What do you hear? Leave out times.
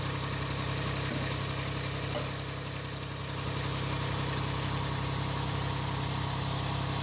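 Engine of an 18 HP compact tractor running steadily, driving a generator armature on a stand through its PTO shaft and belt pulley.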